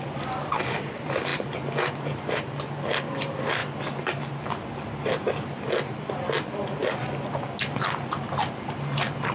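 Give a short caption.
Close-miked eating of raw vegetables dipped in shrimp-paste chili dip: many crisp crunching bites and chewing, with wet mouth clicks, over a faint steady low hum.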